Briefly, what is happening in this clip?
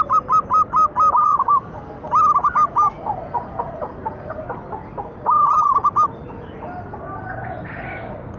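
Zebra dove (perkutut) singing.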